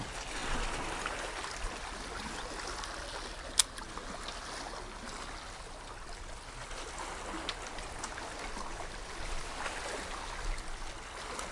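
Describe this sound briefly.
Small waves washing and splashing against rocks at the water's edge.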